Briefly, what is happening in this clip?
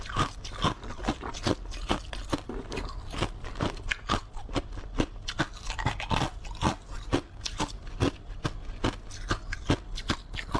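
Clear ice cubes crunched and chewed close to a lapel microphone.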